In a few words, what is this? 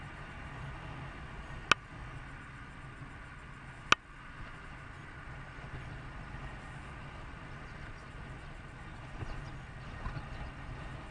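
scratching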